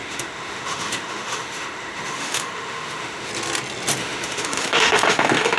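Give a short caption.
All-K'NEX automated parts feeder running, powered by a single electric motor: a steady motor hum under plastic gears and parts clicking and clattering.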